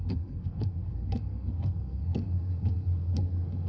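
Cab of a moving delivery box truck: steady low engine and road rumble, with a sharp tick repeating about twice a second.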